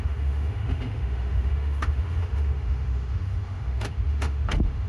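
Steady low rumble of a parked car idling, with a few sharp clicks and knocks near the end, the loudest a heavy thump shortly before the end.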